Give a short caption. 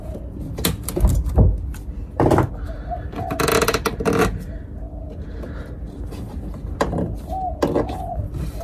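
Side cutters snipping the excess ends off plastic cable ties.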